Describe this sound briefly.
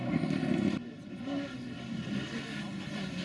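Rally cars driven hard on a stage, engines revving up through the gears with sudden drops in pitch at each upshift, several times over as the cars pass one after another.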